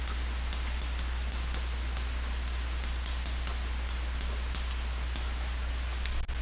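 Loud, steady low electrical hum on the recording, with light, sharp clicks about three a second: a pen stylus tapping and stroking on a tablet while handwriting numbers.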